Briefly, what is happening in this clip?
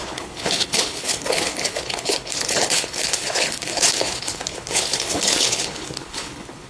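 Packaging of a Topps Gypsy Queen blaster box crinkling and tearing as the box is handled and opened: irregular rustles.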